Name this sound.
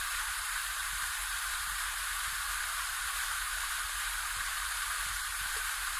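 hiss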